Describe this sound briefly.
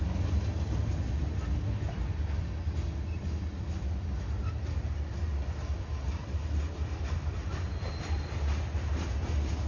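Covered hopper cars of a CSX grain train rolling past.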